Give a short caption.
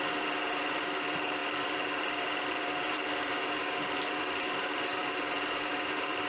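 Film projector running steadily: a constant motor hum made of several fixed tones over an even mechanical whirr.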